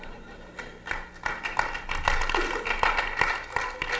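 Light, scattered hand clapping from a few people. It starts about half a second in and thins out near the end.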